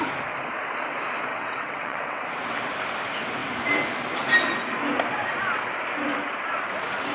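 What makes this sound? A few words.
ambience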